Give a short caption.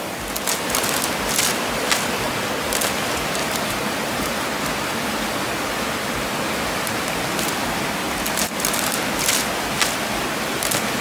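Fast-flowing stream rushing over rocks: a steady sound of running water with a few brief, sharper splashes.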